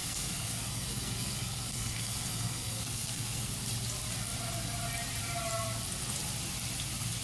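Cabbage Manchurian balls deep-frying in hot mustard oil: a steady sizzle with fine scattered crackles, over a steady low hum. A faint brief tone sounds about four to five seconds in.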